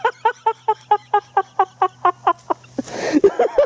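Hysterical laughter: a rapid run of short 'ha' pulses, about six a second, broken about three seconds in by a wheezing in-breath, after which the laughing starts again.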